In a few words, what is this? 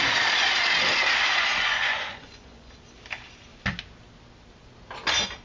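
impact wrench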